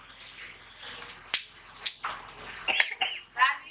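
Ginger and chopped onions sizzling in hot oil in a steel pan, with two sharp clicks of the plastic ladle about a second and a half and two seconds in. A voice comes in during the second half.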